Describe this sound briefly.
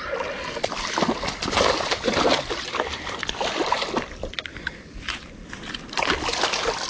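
A small hooked snook splashing and thrashing at the water's surface as it is reeled in. The splashes come in an irregular run.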